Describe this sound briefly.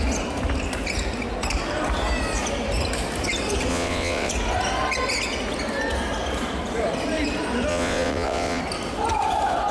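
Badminton doubles rally echoing in a large sports hall: repeated sharp racket strikes on the shuttlecock and thuds of players' footwork on the court. Voices call out here and there in the background.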